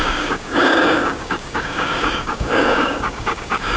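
Breathing: a few soft, uneven breaths.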